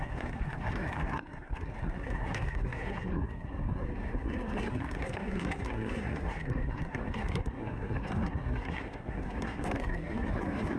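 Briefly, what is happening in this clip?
Mountain bike riding fast over rough ground: tyres rumbling over stones and gravel and the bike rattling over bumps, with wind noise on the microphone.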